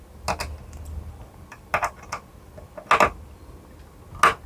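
Small screwdriver clicking and tapping against the brass terminal screws of a two-way light switch as the wires are fastened: a series of sharp, irregular clicks, the loudest about two and a half and four seconds in.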